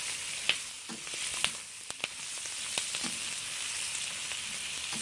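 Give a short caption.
Sliced onion, garlic and ginger sizzling in hot oil in a steel wok, stirred with a metal spoon.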